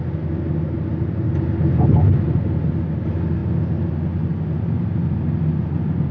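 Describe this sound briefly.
Car driving on a wet road, heard from inside the cabin: a steady low drone of engine and tyre noise that slowly grows a little louder, with a few brief swells.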